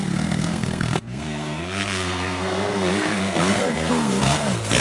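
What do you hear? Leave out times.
Pit bike engine revving hard.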